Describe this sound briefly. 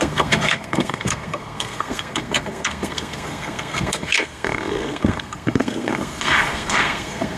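Phillips screwdriver turning out the small screws that hold a car radio in the dash: irregular clicks, ticks and scraping of metal on metal and plastic.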